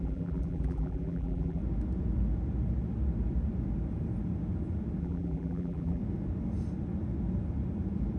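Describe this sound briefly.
Steady low rumble inside the cabin of a Boeing 737-900ER, its CFM56-7B jet engines and airframe running at an even level with no spool-up.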